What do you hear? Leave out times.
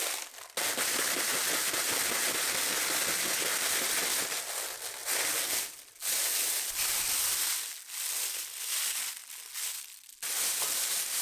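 Plastic bag rustling and crinkling as diced boiled potato is shaken in it with cornstarch to coat the cubes. It starts with a few short bursts.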